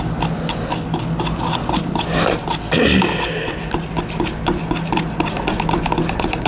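Stirring rod ticking and scraping against the sides of a plastic cup while glue, water and food colouring are mixed, in quick irregular clicks, with a couple of louder brief noises about two and a half seconds in.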